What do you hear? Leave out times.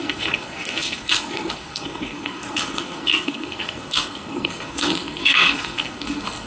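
Close-up eating sounds: a spoon clicking and scraping irregularly on a plate, with chewing and mouth noises from eating catfish head in pepper soup.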